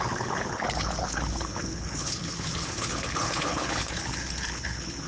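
Hot, thick fish-and-taro curry being poured from a wok into a steel bowl: liquid sloshing and splattering, with metal clinking and scraping as the wok rim meets the bowl.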